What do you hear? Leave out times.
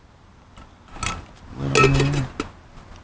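Water poured from a plastic water bottle into a metal cook-pot lid and tipped out, with splashing and small clinks and handling clicks of the lid and bottle.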